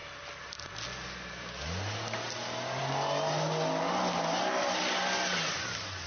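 Off-road 4x4's engine revving up sharply about one and a half seconds in, held at high revs for a few seconds, then easing off near the end.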